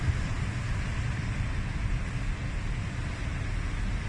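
Small sea waves breaking and washing on the shore in a steady hiss, with an irregular low rumble of wind on the microphone.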